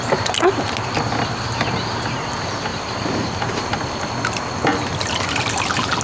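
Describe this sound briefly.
Water trickling and sloshing in an outdoor wooden barrel hot tub as its cover is lifted off.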